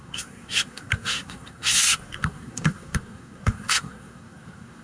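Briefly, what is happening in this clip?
Stylus on a tablet screen during handwriting.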